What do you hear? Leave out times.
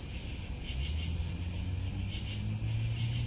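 A steady chorus of night insects chirping, a high, slightly pulsing trill.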